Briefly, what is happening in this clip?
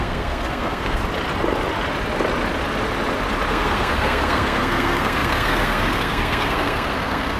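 City street ambience: steady road traffic noise.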